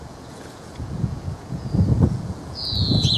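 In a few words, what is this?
wind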